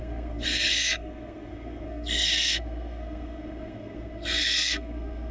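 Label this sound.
barn owl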